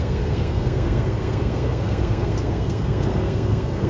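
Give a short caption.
Semi truck's diesel engine idling, heard inside the cab as a steady low rumble.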